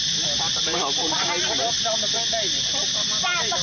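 Loud, steady high-pitched hiss throughout, with people talking in the background.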